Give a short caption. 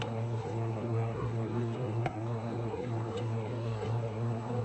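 A steady low hum with evenly spaced overtones, like a fan or electrical hum, runs throughout.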